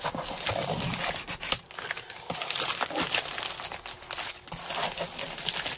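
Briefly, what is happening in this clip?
Black plastic sheeting wrapped around a cardboard box crinkling and rustling as it is cut open and pulled away by hand, the noise coming and going unevenly.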